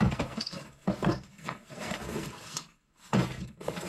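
Cardboard shipping box being pulled off a wooden cabinet shelf by a gloved hand: scraping, rustling and several knocks, the loudest about a second in and again near the end.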